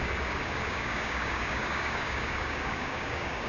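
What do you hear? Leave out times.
Outdoor water fountain: a steady rush of splashing, falling water.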